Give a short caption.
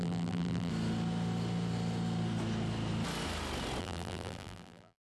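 Vermeer BC600XL brush chipper's engine running steadily at a constant speed.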